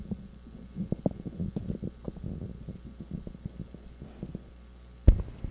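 Handling noise from a handheld microphone as it is passed from hand to hand: irregular low rubbing and bumping, with one sharp thump near the end.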